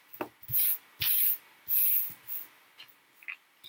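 Short scratchy rubbing strokes on paper, about four in quick succession in the first two and a half seconds, then fainter touches.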